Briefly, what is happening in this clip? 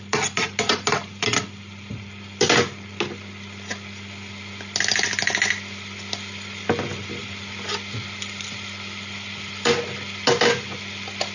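Slotted metal spatula scraping and knocking against a wok while stirring coconut cream, which sizzles faintly as it is heated until it splits its oil.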